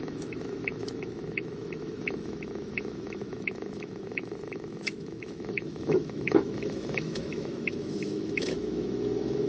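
Car turn-signal indicator ticking about three times a second inside the cabin, over steady road and engine noise, stopping about eight and a half seconds in; a couple of louder knocks about five and a half to six and a half seconds in.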